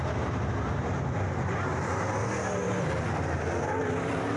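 Several dirt-track modified race cars racing around the oval together, their V8 engines merging into one steady, loud mass of engine noise.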